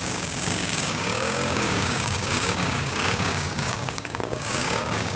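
Full-size demolition derby cars' engines revving up and down in the arena, with a few sharp knocks about four seconds in.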